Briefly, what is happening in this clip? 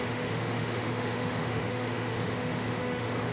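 John Deere 9870STS combine's diesel engine running steadily as the machine creeps forward and turns, an even mechanical drone with a faint steady whine above it.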